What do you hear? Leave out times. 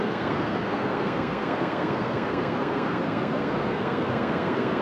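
Small waves breaking and washing across a wide, shallow sandy beach.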